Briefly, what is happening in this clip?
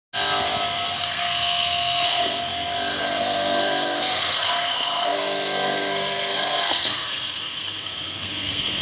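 Table saw with a belt-driven electric motor ripping wooden boards in two loud stretches, the cut carrying a steady high note.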